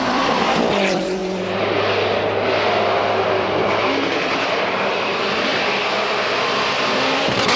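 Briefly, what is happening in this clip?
Group A Lancia Delta rally cars' turbocharged two-litre four-cylinder engines revving hard, the pitch climbing and dropping repeatedly through gear changes and lifts, with tyres skidding on loose gravel. The sound breaks off abruptly several times as one car's run gives way to another's.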